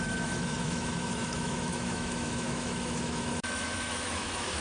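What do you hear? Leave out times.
Air being forced through a water tank, churning it into steady, vigorous bubbling over a constant motor hum.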